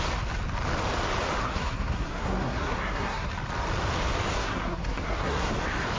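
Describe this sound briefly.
Skis running on firm groomed snow, with wind buffeting the camera microphone.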